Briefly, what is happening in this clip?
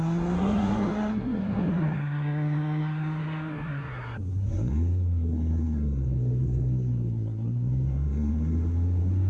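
1993 Dodge Viper's 8.0-litre V10 running through a Magnaflow exhaust, its revs climbing and falling again and again.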